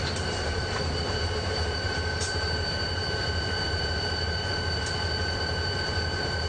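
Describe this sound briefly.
Freight train with diesel locomotives moving slowly: a deep engine rumble under a steady high-pitched squeal of steel wheels on rail.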